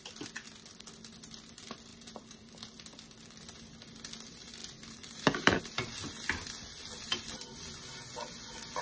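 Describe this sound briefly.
Garlic rice frying in a non-stick pan, sizzling steadily while a wooden spatula stirs it and scrapes and taps against the pan.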